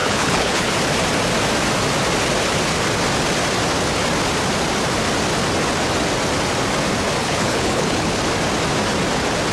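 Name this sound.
waterfall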